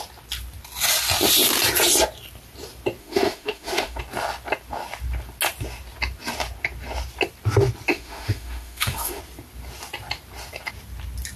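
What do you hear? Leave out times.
A raw apple being bitten and chewed.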